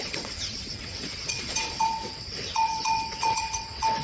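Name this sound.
bell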